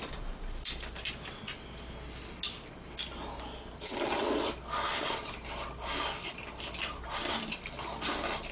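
Jjajang noodles being slurped and eaten, a run of wet slurps from about four seconds in. A few sharp clicks of chopsticks on dishes come before.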